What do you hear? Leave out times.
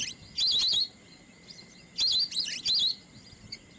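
Lesser whistling ducks giving loud, shrill whistled calls.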